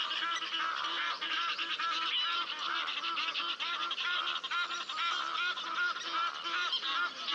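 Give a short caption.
Animal calls.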